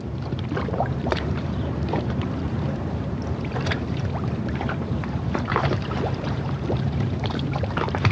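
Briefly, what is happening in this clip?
Churning seawater splashing and sloshing, full of small sharp splashes.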